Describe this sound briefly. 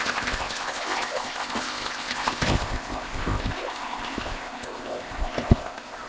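A small creek running steadily, an even rush of water.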